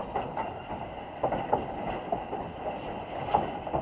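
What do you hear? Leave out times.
Small steam tank locomotive running along the line, heard from its footplate: a steady rumble with frequent short knocks and clanks from the wheels and running gear.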